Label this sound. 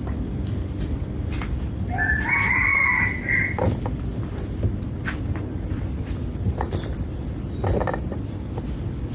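rooster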